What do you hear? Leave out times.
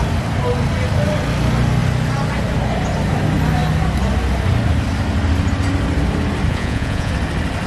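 Street traffic.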